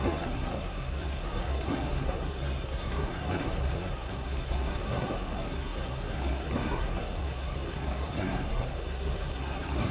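Mazak Integrex mill-turn machine shaping (broaching) the square hardy hole of an anvil: the tool strokes back and forth in a steady rhythm, about one cutting stroke every three-quarters of a second, over the machine's constant running hum.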